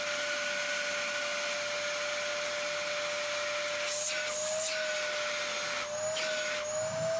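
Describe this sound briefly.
Dyson DC07 upright vacuum cleaner running and vacuuming a carpet, its motor giving a steady whine that sounds healthy, with no screech.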